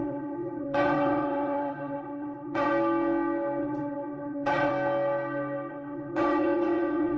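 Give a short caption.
Large bronze church bells in a stone bell tower, swung by hand with ropes.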